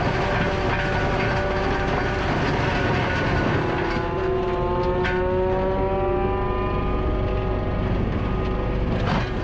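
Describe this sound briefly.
CAT 259D3 compact track loader driving an FAE forestry mulcher, its engine and rotor running with a steady whine.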